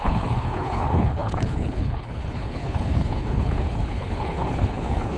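Wind buffeting the microphone of a camera on a moving mountain bike: a steady low rumble of wind noise while riding, with a few brief clicks about a second in.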